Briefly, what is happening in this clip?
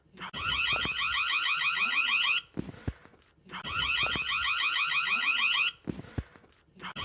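Indoor doorbell ringing over and over.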